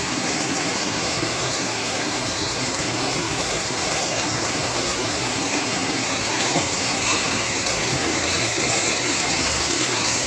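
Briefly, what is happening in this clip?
Steady machine-like running noise with a faint low hum, and a few light knocks.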